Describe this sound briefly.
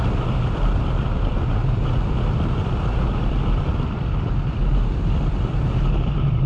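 Motorcycle engine running at a steady pace on the move, with wind rushing over the camera.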